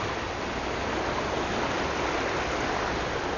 員潭溪, 金山區豐漁里 - Sound tide
Streams at sea, Sound of the waves
Sony PCM D50+ Soundman OKM II